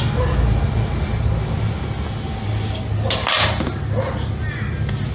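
A small kitchen knife set down on a hard countertop with one sharp clack about three and a half seconds in, after a small click at the start, over a low steady hum.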